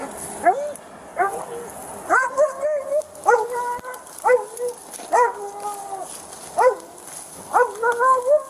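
Police K-9 dog barking repeatedly, one to two barks a second, some of them short and some drawn out into longer, higher yelps.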